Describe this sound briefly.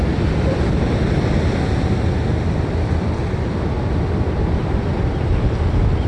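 Pacific Ocean surf breaking and washing ashore: a steady wash of water noise with a deep rumble, swelling with several louder surges of breaking waves.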